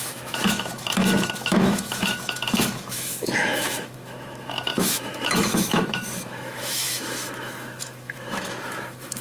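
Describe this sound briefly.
Irregular metallic clinks and knocks of hand tools and exhaust parts as a Honda GL1500 motorcycle's exhaust is swung back into place and fitted.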